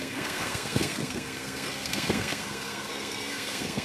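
A boat's outboard motor runs with a steady drone. Wind noise on the microphone and water sound the swimmers stir up lie over it, with a few louder surges about a second in, after two seconds and near the end.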